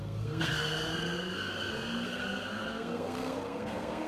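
Two drag-racing cars, one a C5 Corvette, launching off the line side by side. A sudden high tire squeal starts about half a second in and lasts a couple of seconds, while the engines' pitch climbs steadily under full acceleration down the strip.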